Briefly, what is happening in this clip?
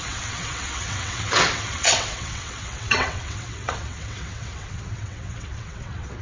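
Metal spatula clanking and scraping against a metal wok while stir-frying noodles and vegetables.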